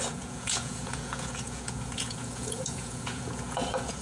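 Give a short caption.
Close-miked eating of bossam: chewing and crunching, with scattered sharp clicks of chopsticks and dishes.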